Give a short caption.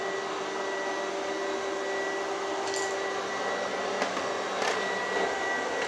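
Wap robot vacuum cleaner switching on after a couple of clicks.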